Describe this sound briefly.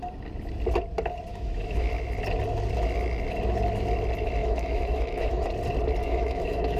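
Riding noise from a bicycle towing a cargo trailer on a road, picked up by a camera mounted on the bike: two sharp clicks as it moves off.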